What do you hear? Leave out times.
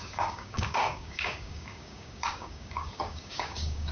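Dog gnawing on a bone.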